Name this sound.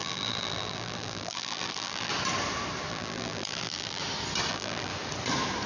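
badminton racket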